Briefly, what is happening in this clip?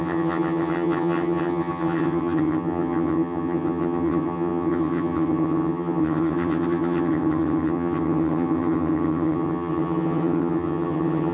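Drone's propellers and motors humming steadily in flight. The pitch rises slightly and falls back a few times.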